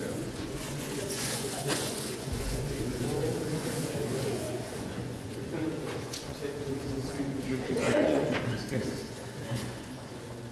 Nossa Senhora do Pópulo, Portugal - Auditório EP2
An Auditorium for classes in ESAD.CR, which is round and has an specific acoustic.